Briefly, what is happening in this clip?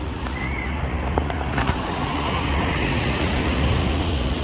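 Road traffic.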